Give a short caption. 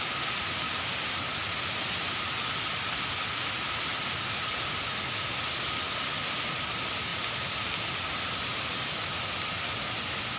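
Floodwater surging through a swollen river over rocks, a loud, steady rush of water without let-up.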